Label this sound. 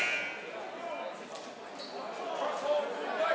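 buzzer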